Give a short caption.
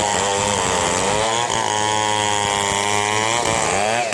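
Several two-stroke Stihl chainsaws running at once while ripping a log lengthwise into planks. Their engine notes overlap and keep wavering and dipping as the saws load up in the cut.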